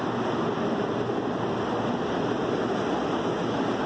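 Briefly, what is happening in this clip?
CPTM electric commuter train moving along the station platform: a steady, loud rumble of wheels on rail and running gear.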